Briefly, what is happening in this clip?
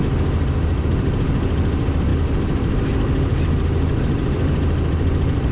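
Bell helicopter's turbine engine and rotor noise heard from inside the cabin: a loud, steady, low drone with a few steady tones above it.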